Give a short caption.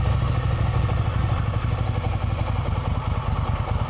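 Motorcycle engine running steadily as the bike rides along, with a heavy low rumble.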